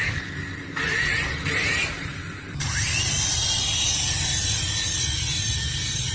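Small toy RC helicopter's electric motors and rotor blades whirring. In the first few seconds, short bursts each begin with a rising whine as the motors spin up. After that the whir is steady while the helicopter hovers and flies.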